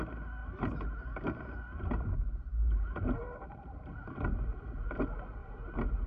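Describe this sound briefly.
Water sloshing and lapping around a half-submerged Humvee.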